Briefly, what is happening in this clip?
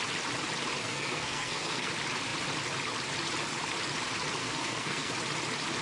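Shallow stream rushing over a gravel bed, a loud, even rush of water.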